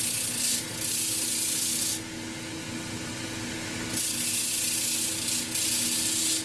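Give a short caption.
Bench grinder motor humming steadily while its spinning wire wheel scrapes a vacuum cleaner's brush strip and brush roll clean.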